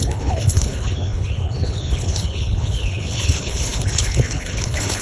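Outdoor ambience: a steady low rumble with scattered crackles, a short squeak near the start, and a few brief falling chirps in the first half, like small birds calling.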